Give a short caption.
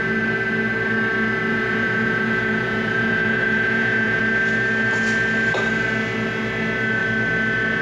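Steady electrical hum with an even high whine over it, from mains-powered equipment.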